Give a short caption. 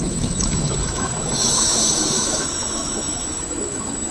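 Scuba diver's regulator breathing underwater.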